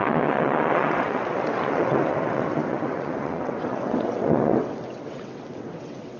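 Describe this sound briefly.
A peal of thunder.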